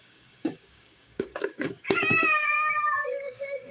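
A cat meowing: one long drawn-out call, about two seconds long, starting about two seconds in and sinking slowly in pitch. A few short clicks and bits of sound come before it.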